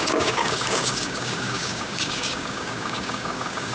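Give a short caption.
Hands handling small items.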